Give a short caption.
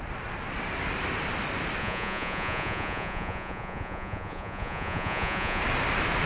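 Airflow rushing over the microphone of a camcorder carried aloft, a loud, dense noise without any clear engine tone.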